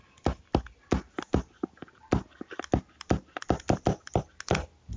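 A stylus tapping and clicking against a tablet's screen during handwriting: faint, sharp, irregular clicks, about four or five a second.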